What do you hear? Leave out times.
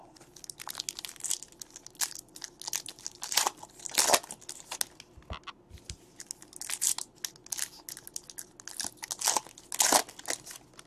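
Baseball card packs' wrappers crinkling and tearing as packs are ripped open and handled, mixed with cards being shuffled and set down in stacks; an irregular run of sharp crackles and snaps.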